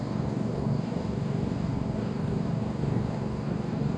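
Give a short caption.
Small petrol engine running steadily at constant speed: a motor pump drawing water out of the well chamber through a corrugated suction hose.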